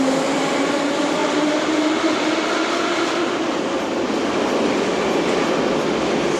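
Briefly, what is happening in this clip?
Moscow Metro Ezh3 subway car heard from inside while running: a steady loud rumble of wheels and rails.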